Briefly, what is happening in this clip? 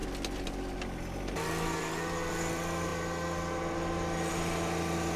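John Deere 1025R compact tractor's three-cylinder diesel engine running.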